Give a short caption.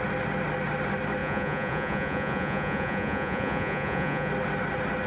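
A truck's diesel engine idling steadily, heard from inside its cab.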